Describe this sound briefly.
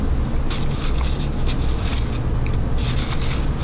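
Rustling and crackling of a thin plastic disposable glove, with light scrapes and ticks as a silicon wafer is picked up and handled, over a low steady hum.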